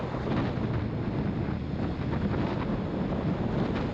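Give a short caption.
Wind buffeting the microphone of a motorcycle rider's camera while riding at town speed, a steady rumble with the bike's engine and tyres on the wet road underneath.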